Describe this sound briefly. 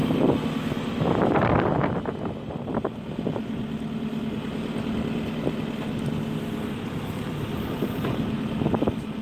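JCB 3CX backhoe loader's diesel engine running, its pitch stepping up and down as the backhoe arm is worked, with a few sharp knocks.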